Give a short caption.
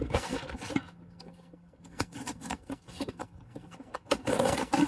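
A cardboard shipping box being opened by hand: tape and flaps pulled and torn.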